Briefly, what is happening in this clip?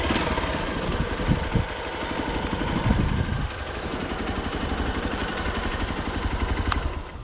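Hero XPulse 200's single-cylinder engine running.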